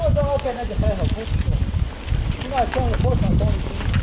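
Mountain bike rattling and thudding over a bumpy dirt trail, with uneven low thumps from the ride and wind noise. A wordless voice calls out briefly twice, near the start and again about three seconds in.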